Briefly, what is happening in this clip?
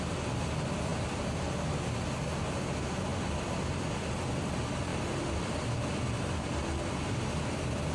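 Laser cutting machine running as it cuts a pattern in sheet stock: a steady rushing hum of air and fans, with a few faint ticks now and then.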